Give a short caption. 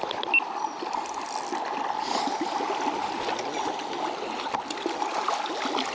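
Shallow river running steadily over stones, a constant rushing wash of water.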